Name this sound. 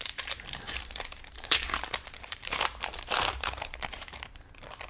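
card wrapper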